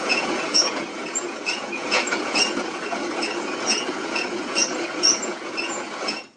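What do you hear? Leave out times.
Peugeot Frères hand-cranked coffee mill grinding coffee beans: a steady gritty crunching of beans being crushed in the burrs.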